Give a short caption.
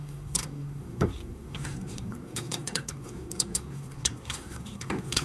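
Long-handled ratchet clicking in short quick runs as it loosens the tight caliper support bracket bolts.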